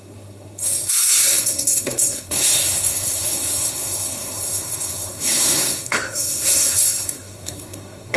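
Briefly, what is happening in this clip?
Aluminium pressure cooker vessels knocking and clinking on a steel gas stove.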